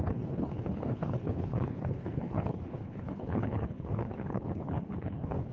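Wind buffeting the microphone of a riding motorcycle, a rough uneven rush over the low rumble of road and engine noise.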